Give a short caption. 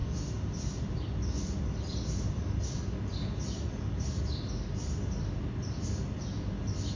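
Steady low hum of a clustered honeybee swarm.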